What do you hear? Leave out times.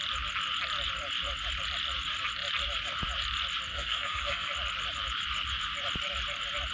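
A dense chorus of many frogs calling at once after rain, an unbroken wall of calls with rapid repeated croaking notes in a lower voice running through it.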